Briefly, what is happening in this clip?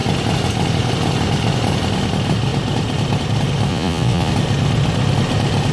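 ZDZ 500cc four-cylinder two-stroke aircraft engine running on a test stand and spinning its propeller, on its first test run.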